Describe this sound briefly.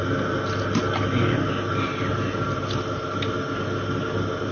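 Vinegar pouring from a plastic bottle onto fish and vegetables in a cooking pot: a steady trickle and splash, with a few light clicks.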